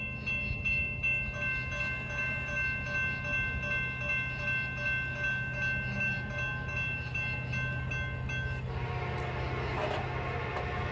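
Railroad grade-crossing bell ringing in a steady rhythm, about two strokes a second, while the crossing gates lower; it stops about eight and a half seconds in, once the gate arm is down. A low hum carries on underneath, with a short burst of noise near the end.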